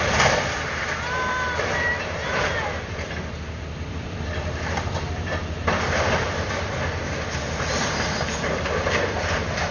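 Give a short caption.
Hitachi tracked excavator's diesel engine running steadily while its grab crunches and drags twisted metal and rubble, with scattered clanks and knocks.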